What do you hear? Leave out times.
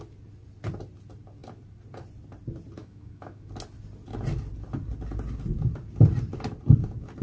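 A knife cutting through the welt stitching between a shoe's welt and its old leather sole, with irregular snicks and scraping as the blade works round the sole.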